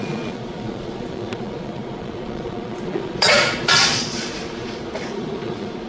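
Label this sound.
kitchenware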